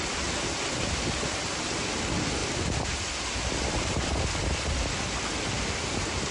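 Heavy rain pouring down steadily with big drops. There are a few sharper taps of drops about two and a half and four seconds in.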